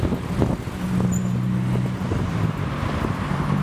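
Cars creeping past close by in stop-and-go traffic, with engines running. From about a second in, a steady low engine hum stands out.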